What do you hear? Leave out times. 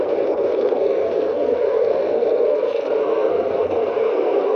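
Steady rushing noise of a bicycle in motion, wind and tyres on the bike camera's microphone.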